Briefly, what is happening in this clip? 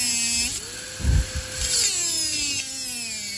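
High-speed dental handpiece whining as its bur cuts through the proximal contact of a typodont lower first molar. The pitch drops each time the bur bears on the tooth and springs back when it is eased off.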